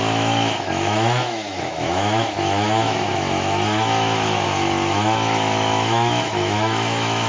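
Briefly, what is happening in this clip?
Small petrol engine running at high speed.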